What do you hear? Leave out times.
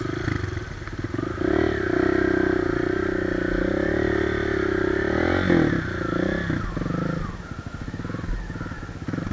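Trail motorcycle engine running while the bike is ridden along a rough dirt track, its pitch rising and falling with the throttle. A few sharp thumps stand out.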